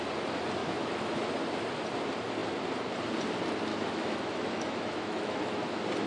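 Steady, loud rushing noise of shipyard machinery in a dry dock, with no distinct rhythm; a low humming tone comes in near the end.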